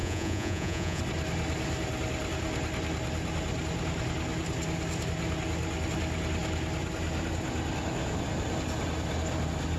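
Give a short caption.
John Deere 630's two-cylinder engine running steadily under load while driving a finish mower, heard loud and close from the driver's seat.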